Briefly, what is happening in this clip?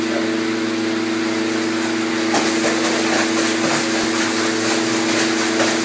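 Steady machine hum with several held low tones, unchanging throughout, typical of the pumps and air-handling plant of an indoor pool hall.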